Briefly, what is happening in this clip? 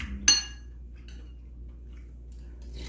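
Mealtime table sounds.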